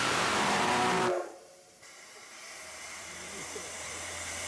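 Steam whistle of the JNR Class C56 steam locomotive C56 160 blowing, loud and steady, then cutting off suddenly about a second in: the departure signal. A quiet low hum and hiss then slowly builds.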